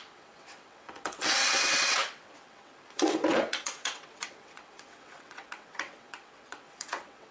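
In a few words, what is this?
cordless drill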